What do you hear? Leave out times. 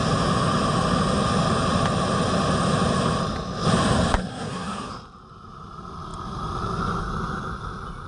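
Propane torch played on aluminium beer and soda cans.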